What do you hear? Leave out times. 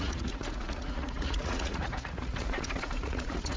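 Mountain bike riding down a rough dirt and rock trail: tyres rolling and crunching over dirt and rocks, with the bike knocking and rattling over bumps and a heavy rumble of wind on the microphone.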